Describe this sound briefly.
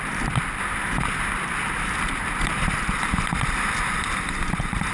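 Dog sled runners sliding over snow with a steady hiss, broken by frequent irregular knocks and rattles as the sled bumps along.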